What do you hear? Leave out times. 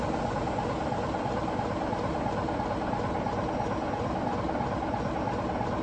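Class 24 diesel locomotive D5054's Sulzer six-cylinder engine running as the locomotive departs.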